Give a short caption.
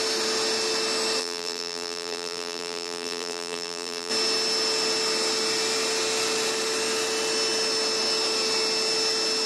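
Hoover Max Extract All-Terrain carpet cleaner running with a loud, steady motor whine as its motorised stair tool scrubs and sucks water out of the carpet.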